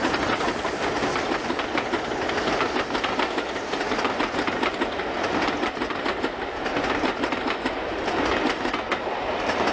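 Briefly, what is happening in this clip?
Steam locomotive hauling a train of passenger coaches past.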